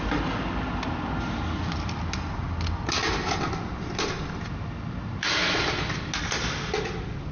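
Sharp plastic clicks and clacks of a cassette tape being handled and loaded into a portable cassette player; the loudest clack comes about five seconds in, with a quick pair of clicks about a second later. Near the end, steady sustained tones begin.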